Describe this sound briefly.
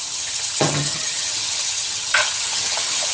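Sugar snap peas and butternut squash cubes frying in an electric skillet, a steady sizzle.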